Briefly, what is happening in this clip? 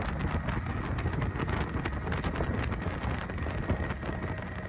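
Tour boat's motor running steadily underway, a low hum with a thin steady whine above it, with wind buffeting the microphone.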